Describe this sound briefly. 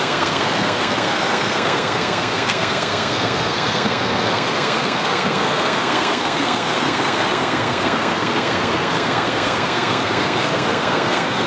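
Steady rush of a small forest stream cascading over rocks.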